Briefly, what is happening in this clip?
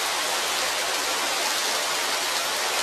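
Waterfall.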